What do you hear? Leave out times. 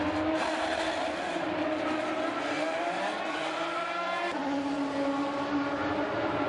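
Engines of several open-wheel race cars running at high revs on the circuit, their pitch rising and falling over and over with gear changes and passes, with several cars heard at once.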